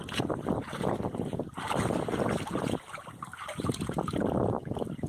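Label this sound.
water splashing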